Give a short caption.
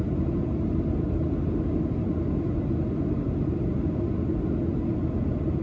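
Steady rumble of a Boeing 737-900 in flight, its CFM56 turbofan engines and the airflow heard from inside the passenger cabin.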